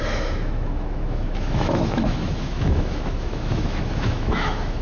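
Bedsheets rustling in short swishes as a person shifts and sits up in bed, over a low steady hum.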